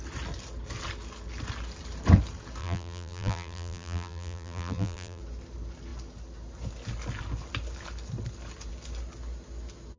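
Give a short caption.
Raw beef stew cubes being mixed by a gloved hand in a slow-cooker crock: irregular soft wet squishes and slaps of the meat being turned over.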